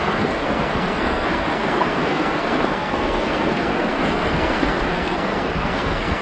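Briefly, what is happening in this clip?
River rapids: whitewater rushing steadily over rock ledges close by.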